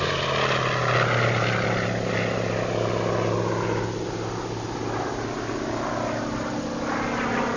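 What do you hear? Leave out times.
Propeller plane's piston engine droning.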